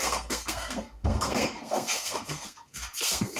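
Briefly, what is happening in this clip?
Rustling and a string of short sharp clicks from small objects being handled.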